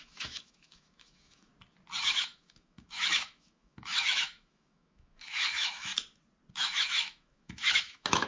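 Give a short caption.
Tape runner laying double-sided adhesive along the back of a paper mat.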